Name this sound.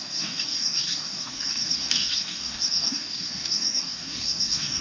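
insects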